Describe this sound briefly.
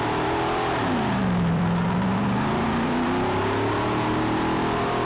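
A car engine revs hard through a burnout, its pitch climbing and falling again and again, over the rush and squeal of spinning rear tyres.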